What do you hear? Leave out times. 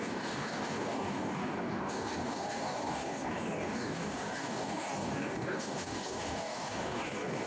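Freight train's covered hoppers and tank cars rolling past close by.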